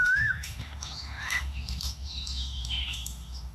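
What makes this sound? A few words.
bird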